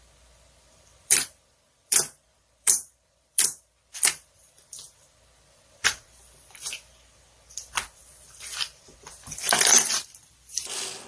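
Clear slime clicking and popping as fingers press and stretch it, with a series of short sharp pops about a second apart. Near the end comes a longer, louder wet crackle as hands squash a glittery slime.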